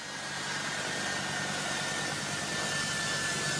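Jet engines of a U.S. Air Force C-17 Globemaster III running loud and steady as the aircraft moves along the runway, a high whine held over the engine noise. The sound fades up over the first second.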